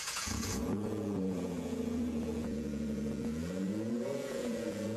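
A car engine revving, its pitch rising and falling several times over a steady low drone, after a short noisy burst in the first second.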